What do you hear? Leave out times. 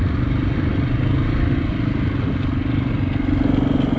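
KTM enduro motorcycle engine running under load on a dirt trail, revving up and down with the throttle.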